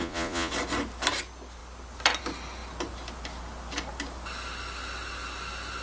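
Small hand file rasping back and forth on a metal arrow field point, about four strokes a second, stopping about one and a half seconds in. A few light clicks follow, then a steady hiss.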